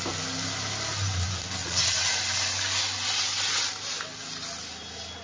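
Hot oil sizzling in a wok with fried onions and dried red chillies, then boiled red lentils poured into it, the hiss growing louder and turning to bubbling. A steady low hum runs underneath.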